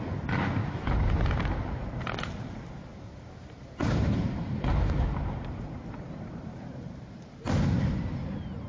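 Aerial firework shells bursting in a display: a string of sharp, deep booms, about six loud ones and a couple of lighter ones, spaced one to three seconds apart, each dying away slowly.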